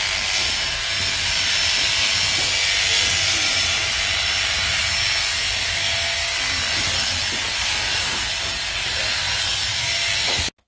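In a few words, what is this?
hair clippers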